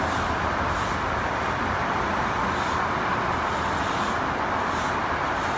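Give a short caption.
Steady hum of city traffic from the streets below, an even roar with no distinct events.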